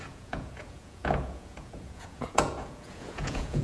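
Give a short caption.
Headliner cloth being pushed up and fitted against the inside of a car roof: scattered clicks and knocks with brief rustling.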